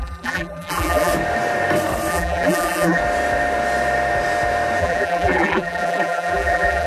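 A machine starts up about half a second in and runs steadily, a constant whine over a noisy hum.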